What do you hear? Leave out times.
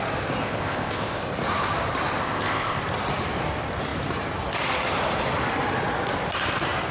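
Badminton rally.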